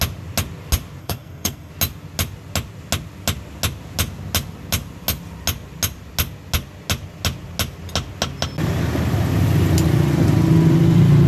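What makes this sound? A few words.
hammer on anvil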